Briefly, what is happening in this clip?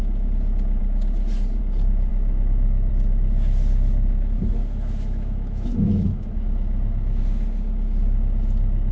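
Car engine running at low revs, heard from inside the cabin as the car reverses slowly: a steady low rumble with a few faint clicks.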